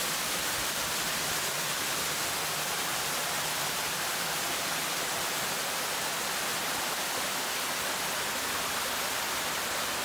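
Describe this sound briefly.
Steady rush of a stream cascading over rocks in a narrow gorge, an even water noise that grows slowly fainter.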